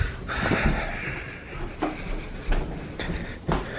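Footsteps and a few scattered clicks and knocks as a hinged back door is unlatched and swung open.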